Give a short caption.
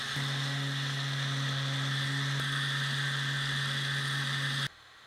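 Handheld DeWalt random orbit sander running while a small cedar drawer is pressed against its pad.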